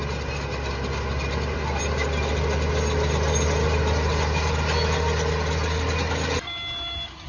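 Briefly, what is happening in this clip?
Heavy diesel engine of an earth-moving machine running steadily under work, its pitch shifting slightly.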